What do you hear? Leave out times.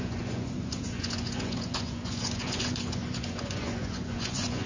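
Scattered small clicks and crinkly rustles of hands handling light materials, over a steady low hum.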